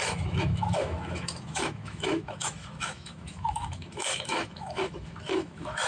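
Close-miked mouth sounds of eating instant noodles: irregular wet clicks, lip smacks and chewing, loudest at the start and again about four seconds in. Near the end a metal spoon goes back into the wok.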